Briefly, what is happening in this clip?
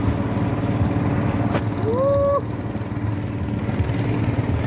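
Motor boat engine running steadily, heard from aboard the boat.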